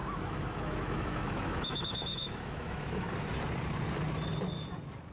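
Road traffic crossing a railway level crossing: a motorcycle and a diesel dump truck running as they pass over the tracks. Two short high-pitched tones sound, about one and a half seconds in and again near the end, before the sound fades out.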